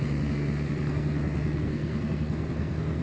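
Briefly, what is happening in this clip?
Motorcycle engine running as the bike rides along, its note swelling and easing off a few times with the throttle.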